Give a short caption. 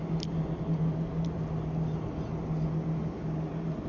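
Small 15 hp outboard motor idling with a steady, even hum.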